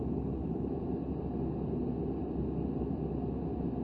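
Tecnam P2002 Sierra's Rotax 912 four-cylinder engine and propeller running steadily in cruise, heard from inside the cabin as an even, low drone.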